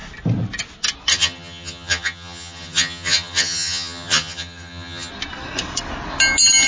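Hand ratchet clicking and steel tools clinking at uneven intervals as the clutch pressure plate bolts are undone, with a low knock about half a second in. A few short high chirps are heard near the middle and toward the end.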